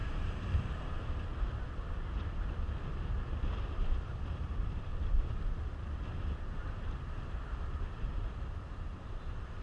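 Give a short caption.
Suzuki GZ150's single-cylinder four-stroke engine running as the motorcycle rides in traffic, a low steady rumble, with wind buffeting a helmet-mounted microphone.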